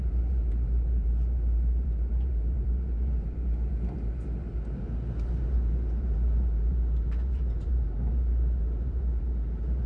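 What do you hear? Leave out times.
Steady low rumble of a moving vehicle heard from inside its cabin, dipping briefly in loudness a few times.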